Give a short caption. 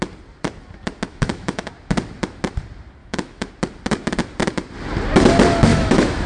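Fireworks display.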